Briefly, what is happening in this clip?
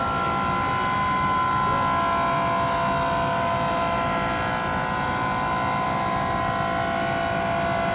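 WFL M60 CNC turning-milling center running under power: a steady hum with several high whining tones.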